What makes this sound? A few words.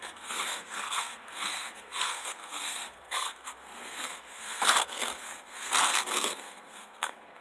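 snow brush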